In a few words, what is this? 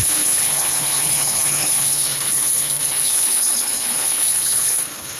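angle grinder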